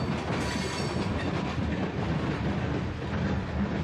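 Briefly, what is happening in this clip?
Freight cars of a unit coal train rolling past at speed, a steady rumble with irregular clicks and clacks of the wheels over the rail joints.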